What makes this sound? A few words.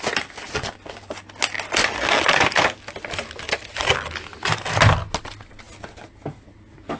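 plastic packaging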